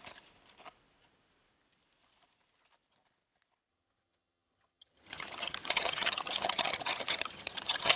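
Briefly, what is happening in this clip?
Hands crinkling a thin clear plastic bag while unwrapping a small die-cast toy truck.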